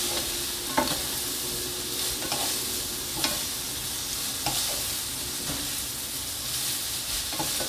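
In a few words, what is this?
stir-frying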